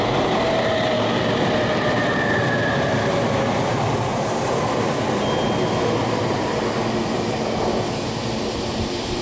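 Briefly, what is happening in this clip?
Red Meitetsu electric train passing through the station at speed: a loud rush of wheels on rail with a faint falling motor whine.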